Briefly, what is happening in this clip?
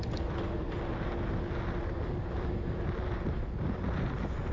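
Wind buffeting the microphone while moving along a trail, with a faint steady hum underneath.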